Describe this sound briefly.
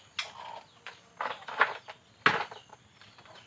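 Scattered rustles and knocks of someone moving about on foot.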